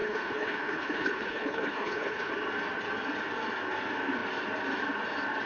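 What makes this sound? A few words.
electric motor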